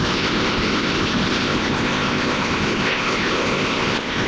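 Volcanic lahar (mudflow) from Mount Semeru rushing through a breached levee and carrying large boulders: a loud, steady rush of churning water and debris, with a couple of short knocks near the end.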